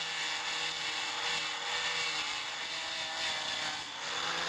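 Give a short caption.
RotoZip Rebel rotary tool with a heavy sanding disc grinding into a fiberglass boat hull and its bottom paint: a steady high motor whine over the hiss of the disc on the surface.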